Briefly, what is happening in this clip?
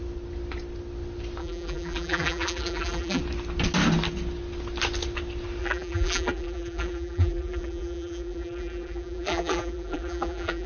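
Scattered sharp clicks and taps, a few of them loud, over a steady faint hum.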